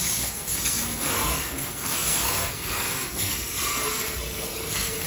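Kitchen faucet sprayer running water into a plastic pitcher being rinsed out in the sink: a steady rush of water.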